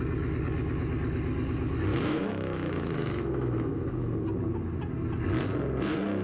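A 2011 Ram 1500 pickup's 5.7-litre Hemi V8 idling with a low, steady note through a loud exhaust, then revved twice: once about one and a half seconds in and again near the end, each rev rising and falling back to idle. Its owner calls it "a little loud".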